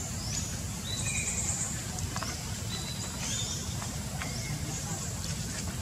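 Outdoor ambience: birds chirping in short, high notes, over and over, above a steady low rumble.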